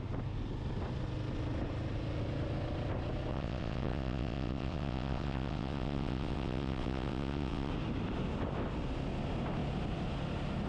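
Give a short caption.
Honda Rebel 500's parallel-twin engine running at road speed, with wind rushing over the microphone.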